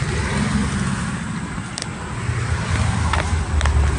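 Road traffic going past, a low rumble that swells in the second half, with a few sharp clicks over it.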